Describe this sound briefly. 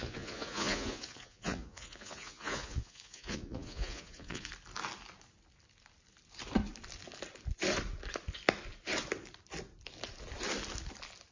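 Hands squeezing, stretching and kneading a large lump of foam-bead slime, the beads giving off dense, irregular crackling clicks. It comes in bouts broken by short pauses.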